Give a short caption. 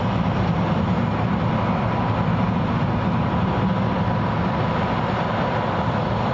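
John Deere T660 combine harvester running steadily while harvesting: a constant engine drone with a steady high whine from its machinery over it.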